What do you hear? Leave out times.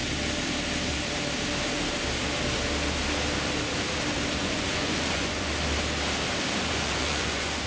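Langfoss waterfall cascading down rock slabs: a steady, loud rush of falling water, heavy in the low end.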